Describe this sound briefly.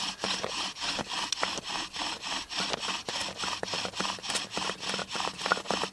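Bow drill in use.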